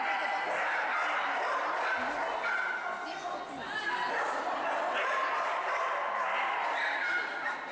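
A dog barking and yipping repeatedly, over a steady mix of indistinct voices.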